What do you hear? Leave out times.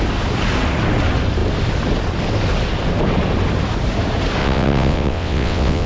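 Strong wind buffeting the microphone in a steady loud rush, over the hiss and splash of water running under a windsurf board sailing through choppy water.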